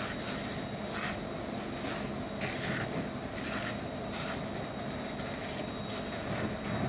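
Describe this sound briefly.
Burning semi-truck being hosed down: a heavy diesel engine drones steadily under the hiss of the water stream.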